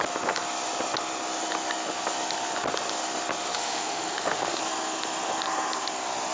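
Motorboat under way: a loud, steady engine tone over a rushing noise, with scattered small clicks and knocks.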